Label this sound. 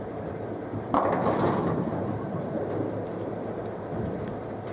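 bowling ball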